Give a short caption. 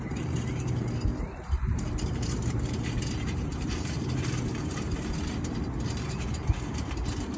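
Horse-drawn four-wheeled carriage pulled by a pair of ponies, its wheels rolling over grass with harness and fittings jingling and rattling, and scattered sharp clicks that grow more frequent as it comes closer.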